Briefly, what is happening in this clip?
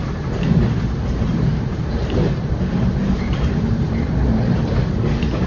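Steady low rumble inside a moving NJ Transit Comet V commuter rail coach, the wheels running on the rails, with a few sharp clicks along the way.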